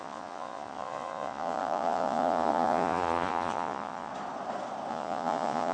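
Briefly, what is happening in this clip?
Cars driving past one after another, each one's engine and tyre noise swelling up and fading away as it goes by, about four passes in all.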